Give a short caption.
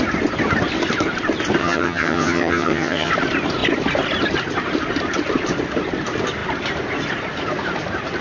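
Dense chatter of a large flock of broiler parent-stock chickens clucking and calling as they crowd the feeders at feeding time.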